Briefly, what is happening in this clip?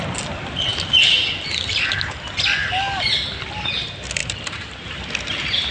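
Birds chirping in short, scattered calls over a faint outdoor hiss.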